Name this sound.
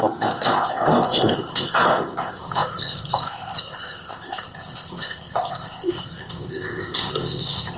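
spatula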